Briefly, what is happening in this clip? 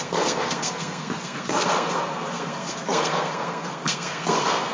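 Tennis ball rally.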